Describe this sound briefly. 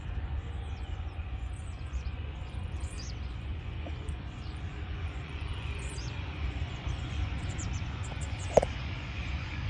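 Many short bird chirps over a low outdoor rumble.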